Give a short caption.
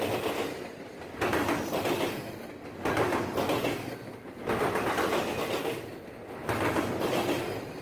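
Double-stack intermodal freight train rolling past, its wheels clattering over a railroad diamond crossing.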